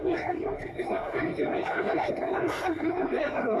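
Dense crowd of pilgrims chattering, many voices overlapping with no one voice standing out.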